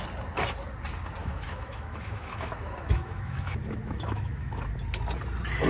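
A steady low outdoor rumble with a few separate knocks and clinks of burned metal objects being handled, and a quick run of clicks near the end.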